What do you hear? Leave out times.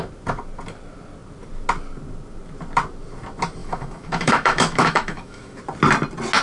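Screwdriver working screws out of the plastic expansion cover on the back of an Amstrad PCW 9256, with irregular small clicks and scrapes.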